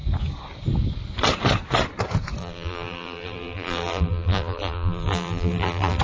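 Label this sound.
nail gun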